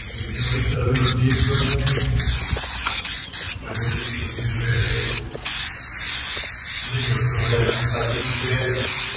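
Aerosol spray paint can hissing as paint is sprayed, stopping briefly several times when the nozzle is released.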